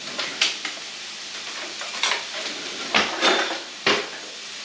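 A spoon knocking and scraping against a small metal pot as rice is stirred: a handful of separate clinks, the loudest ones in the second half.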